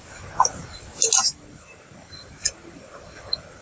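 A few scattered, sharp computer clicks, about five in four seconds, the loudest a quick double click just over a second in.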